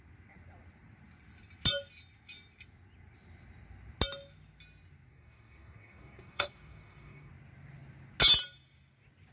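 Four sharp metallic clanks of thrown horseshoes hitting the steel stake and the other horseshoes, roughly two seconds apart, each with a brief ring; the last is the loudest.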